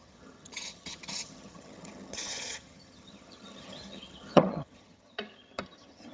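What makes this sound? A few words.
spray can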